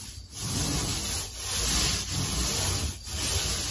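Paint roller on an extension pole being rolled over a wall: a soft rubbing hiss in repeated strokes about a second apart.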